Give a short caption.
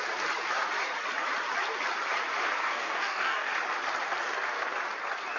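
An auditorium audience applauding, with dense, steady clapping.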